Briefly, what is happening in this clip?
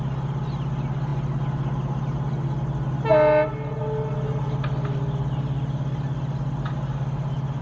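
WDP-4D diesel-electric locomotive's EMD two-stroke V16 engine working hard as it notches up to pull a train away, a steady deep drone.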